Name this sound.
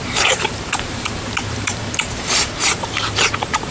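clicking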